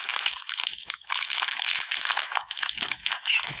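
Small clear plastic accessory bag crinkling and crackling in an irregular run as fingers handle it and work it open.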